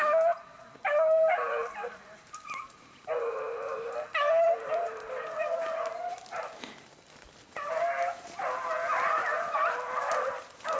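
A pack of beagles baying in overlapping bouts, giving tongue as they run a rabbit's scent line through the brush, with a brief lull about six and a half seconds in.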